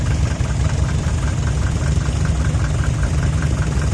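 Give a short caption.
Dodge Challenger SRT8's V8 idling steadily with a low rumble, among other cars idling in a queue.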